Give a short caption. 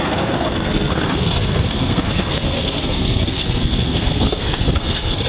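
Steady wind buffeting the microphone on the foredeck of a sailboat under sail, mixed with the rush of the sea along the hull.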